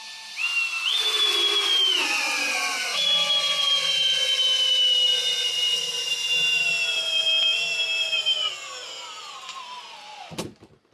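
A Flex 24V cordless drill in first gear, drill mode, drives a large lag screw into timber without a pilot hole. Its motor whine steps up about half a second in, then slowly sinks in pitch as the screw bites deeper and the torque builds. The drill bogs down and stops abruptly near the end.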